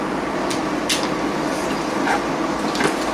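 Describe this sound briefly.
Boiled blue crab shells being cracked and picked apart by hand: a few sharp cracks and clicks.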